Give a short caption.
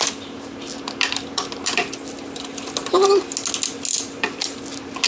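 Hand ratchet wrench clicking in short, irregular runs as car lug nuts are loosened, with a few sharper metallic clacks of the socket and tool.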